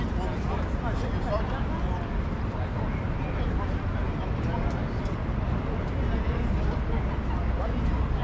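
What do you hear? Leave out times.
City street ambience: a steady low rumble of traffic with scattered, indistinct voices of passers-by.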